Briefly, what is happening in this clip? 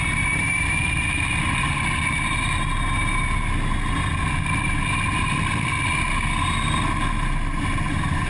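Harley-Davidson police motorcycles' V-twin engines running steadily, heard from on board one of the bikes.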